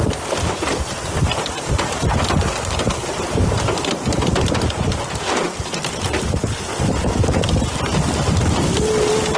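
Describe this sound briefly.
Heavy rain mixed with hail pelting an asphalt road: a loud, dense hiss peppered with sharp ticks of hailstones striking.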